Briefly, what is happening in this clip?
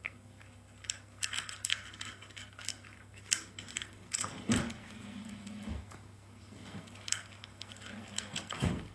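A cat crunching dry kibble from its bowl: faint, irregular crisp crunches.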